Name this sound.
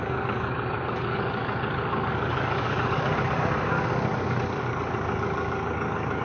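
crane engine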